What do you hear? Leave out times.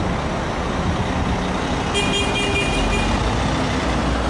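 Large coach bus with a 425-hp engine driving past.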